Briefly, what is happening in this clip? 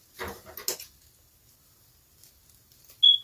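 Scissors cutting through mesh ribbon, with the ribbon rustling in the hand.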